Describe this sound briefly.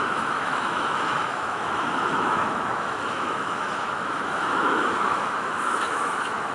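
Boeing 747-400's four turbofan jet engines at takeoff thrust during the takeoff roll, heard from a distance as a steady, even jet noise.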